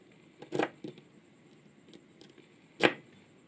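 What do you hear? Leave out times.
Small magnetic balls clicking and snapping together as hands press and pull them into place, in sharp separate clicks at irregular intervals.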